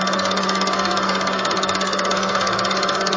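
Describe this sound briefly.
Film projector running: a steady mechanical hum with several fixed tones, unchanging throughout.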